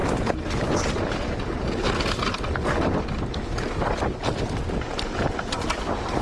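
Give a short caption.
Wind buffeting the microphone of a mountain bike riding down a dirt trail, with frequent clicks and rattles from the bike jolting over the rough ground.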